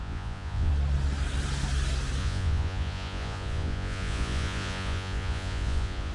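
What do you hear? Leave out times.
Winter city street ambience.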